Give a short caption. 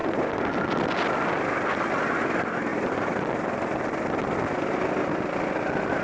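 Go-kart engine heard from a camera on the kart, its note climbing slowly as it accelerates and dropping again several times as it laps, under a heavy rush of wind and road noise.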